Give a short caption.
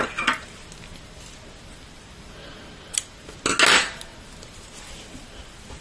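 Small scissors snipping a yarn tail at the edge of crocheted fabric.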